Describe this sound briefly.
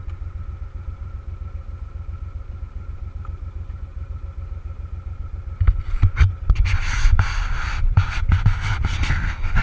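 Motorcycle engine running at low speed, heard as a low rumble with wind on the helmet-mounted camera's microphone.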